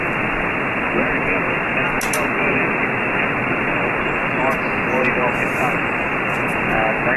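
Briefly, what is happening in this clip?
Steady static hiss from a FlexRadio HF receiver tuned to 40-metre single-sideband, with a weak station's voice faintly audible through the noise.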